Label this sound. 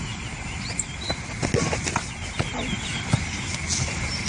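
soccer ball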